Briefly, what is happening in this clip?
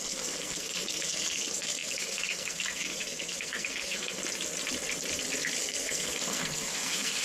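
Coated perch fillets deep-frying in hot oil in a cast iron pan.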